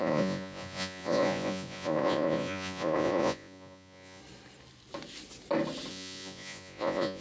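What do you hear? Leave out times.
A hose pipe being worked onto a central-heating drain-off valve.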